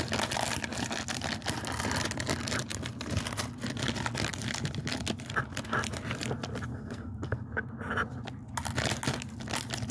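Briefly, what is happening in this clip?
Small plastic Reese's Pieces wrappers being crinkled and torn open by hand, in repeated bursts of rustling with a few short pauses.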